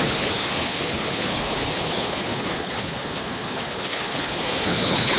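Sea surf breaking and washing up a beach: a steady rushing wash of waves that swells louder about four and a half seconds in.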